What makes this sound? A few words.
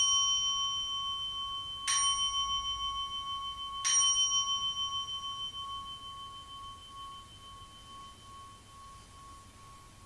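bowl bell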